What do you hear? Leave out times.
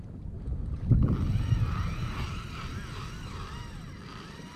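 Wind buffeting the microphone over open sea, with water lapping against a kayak's hull.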